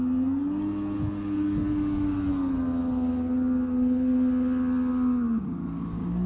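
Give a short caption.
Small motorboat's engine running.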